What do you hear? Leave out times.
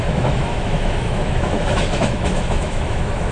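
Passenger train running over a steel truss river bridge, heard from inside the carriage at the window: a loud rumble with the wheels clacking over rail joints.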